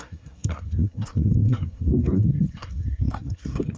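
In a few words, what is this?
footsteps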